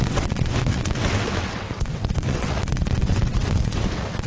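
Fireworks display: a rapid barrage of shell bursts with crackling and a continuous low rumble, and a sharp loud bang about two seconds in.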